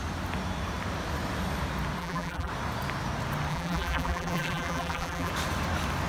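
City street ambience: steady traffic noise from vehicles on a nearby road.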